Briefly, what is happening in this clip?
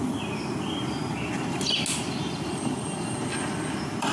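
Plastic trim-removal tool prying at the push-in clips of a 2018 Camaro SS's trunk trim cover.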